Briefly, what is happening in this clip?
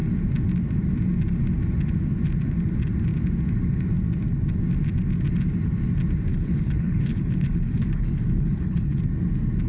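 Cabin noise of a jet airliner rolling on the ground with its engines running: a steady low rumble of engines and wheels.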